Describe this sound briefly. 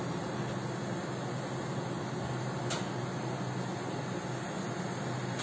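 A heavy vehicle's engine running steadily, an even low rumble with a faint hum.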